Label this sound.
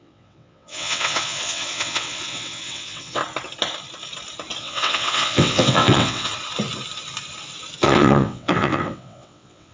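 frying pan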